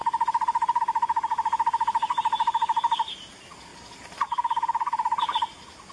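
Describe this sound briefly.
Looped lure-call recording of a takur bukit barbet.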